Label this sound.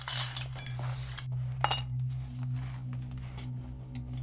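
hand tools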